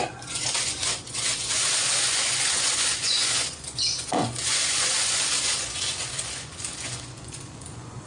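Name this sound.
plastic bag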